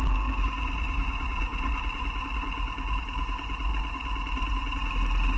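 BMW R1200GS flat-twin engine running steadily on the move, with a constant hum, and wind rumbling heavily on the microphone.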